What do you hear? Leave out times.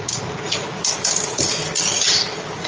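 Computer keyboard keys clicking at an irregular pace, about a dozen sharp clicks, over a faint steady hum.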